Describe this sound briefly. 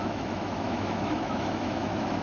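Maxxi Bimo rice combine harvester running steadily under load as it tracks through a paddy, cutting lodged, flattened rice.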